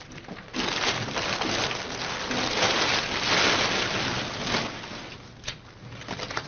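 A plastic bag and papers rustling and crinkling as someone rummages through them, loudest about two and a half to three and a half seconds in, then tailing off into a few lighter rustles.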